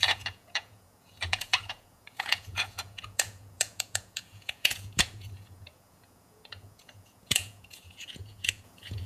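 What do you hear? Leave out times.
Toy ambulances being handled: many quick clicks and clinks of small plastic and die-cast parts.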